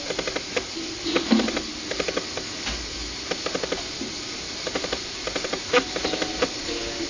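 Berimbau played in short runs of quick, pitched strikes with pauses between, as capoeira accompaniment, over a steady hiss from the old video tape.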